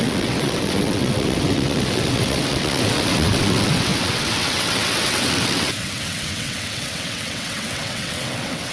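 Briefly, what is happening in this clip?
Torrential storm rain with strong wind, a dense steady rush with deep rumbling underneath. The sound shifts abruptly a few times.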